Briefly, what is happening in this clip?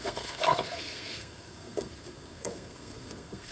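Plastic electrical connectors and wiring harness on a fuel pump module being handled and pushed together: faint rustling and light plastic clatter.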